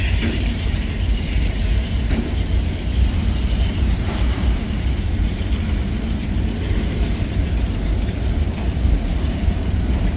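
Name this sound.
train horn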